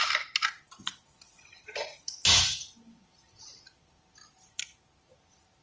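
Small plastic clicks and handling noises as the battery compartment cover of an infrared thermometer is opened and AA batteries are handled, with one sharper snap about two and a half seconds in.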